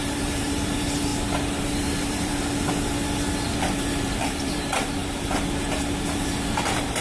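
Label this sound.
machinery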